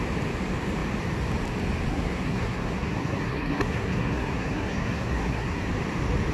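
Fast-flowing floodwater of a stream swollen by heavy typhoon rain, rushing with a steady, even noise.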